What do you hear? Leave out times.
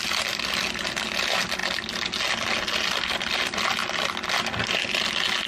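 A sleeve of Ritz crackers being crushed by hand inside its plastic wrapper: a dense, steady stream of crinkling and crunching crackles.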